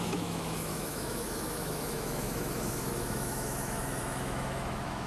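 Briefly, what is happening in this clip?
Wood-Mizer LT35 bandsaw sawmill running steadily, its dull band blade sawing a kiln-dried red oak board on the resaw attachment.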